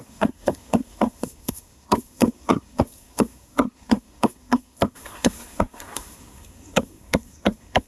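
Heavy steel meat cleaver chopping raw lamb fat on a wooden stump block: a fast, steady run of sharp chops, about three to four a second, broken by two brief pauses. The fat is being minced for kebab.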